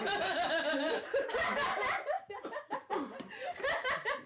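Several people, men and a woman, laughing loudly together.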